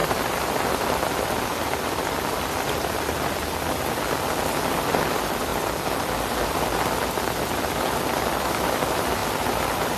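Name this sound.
rain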